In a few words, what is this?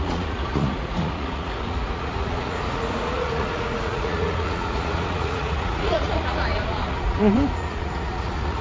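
ambient noise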